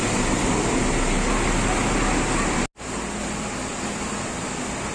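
Heavy truck engines running in a steady, loud rumble inside a ferry's enclosed steel vehicle deck. The sound cuts out for a moment about three seconds in.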